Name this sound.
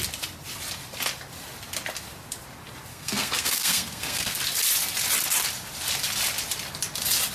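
wrapping paper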